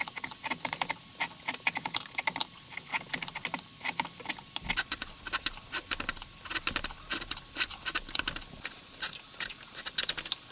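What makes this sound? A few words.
chisel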